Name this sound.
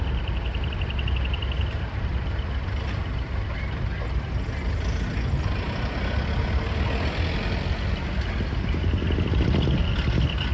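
truck engine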